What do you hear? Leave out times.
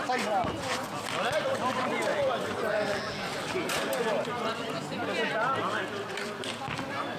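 Ball being kicked and bouncing on a clay court during a nohejbal rally.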